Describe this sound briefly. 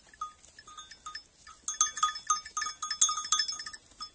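Kıvırcık sheep cropping dry grass close by: quick runs of crisp tearing and crunching bites, many with a short ringing edge.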